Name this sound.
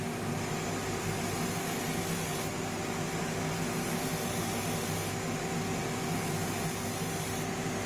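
sanding machine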